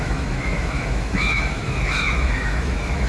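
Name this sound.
crow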